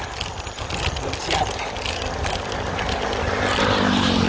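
Wind rushing over the microphone and tyre rumble from a bicycle moving along a dirt road, with a louder swell about four seconds in.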